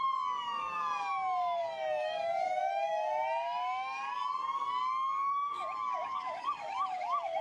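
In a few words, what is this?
police siren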